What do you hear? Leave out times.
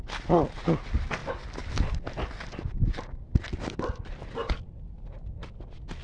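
Dog barking at intervals over running footsteps and leaves and branches brushing past a handheld phone as it moves through undergrowth, with rumbling handling noise.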